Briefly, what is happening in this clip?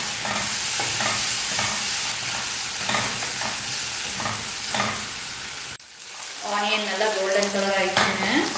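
Sliced onions, green chillies and curry leaves sizzling in hot oil in a non-stick kadai, sautéing toward golden brown, while a wooden spatula stirs and scrapes the pan in a steady run of strokes.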